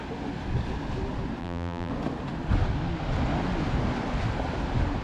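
Small waves breaking and washing up on a sandy shore, with wind rumbling on the microphone that gets heavier about halfway through.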